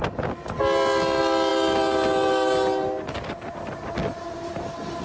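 Union Pacific diesel locomotive's multi-chime air horn sounding one long blast of about two and a half seconds, starting about half a second in, as the locomotives pass the crossing. After the horn stops, the locomotives and freight cars run past with wheel clatter.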